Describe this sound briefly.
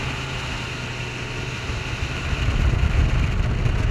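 Bass boat running at speed under its Mercury OptiMax 150 two-stroke outboard: a steady engine drone buried in a loud rush of wind and water.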